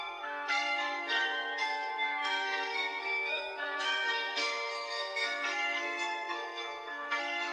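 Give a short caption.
Carillon bells played from the baton keyboard: many quick notes and chords struck in succession, each ringing on under the next.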